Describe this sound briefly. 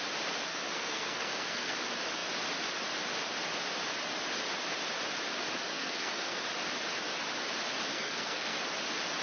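Whitewater river running high over boulders: a steady, loud rush of rapids with no let-up.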